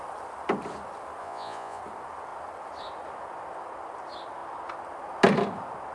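Two sharp knocks, the second and louder one about five seconds after the first, over a steady faint background noise.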